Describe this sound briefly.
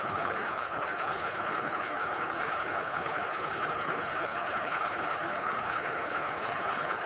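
CNC milling machine spindle running as a drill works into an induction-hardened lathe bedway: a steady whir and hiss that holds the same level without a break.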